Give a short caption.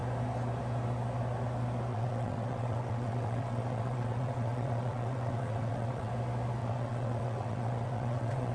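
A steady mechanical whirring hum with a low drone, unchanging throughout. A few light metallic clinks of a ladle against the stainless steel pot.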